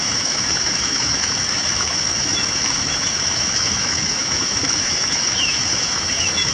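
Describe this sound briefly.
Morning countryside ambience: a steady high-pitched insect drone.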